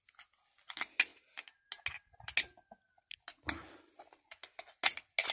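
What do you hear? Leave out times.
A small spoon clicking and scraping against a glass jar as mushroom spawn is scooped out, in irregular clusters of sharp clicks.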